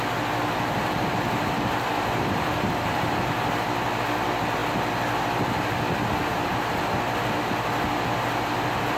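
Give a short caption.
2001 Carrier 5-ton central air conditioner running steadily: an even rush of fan noise over a steady hum, with no change in speed or pitch.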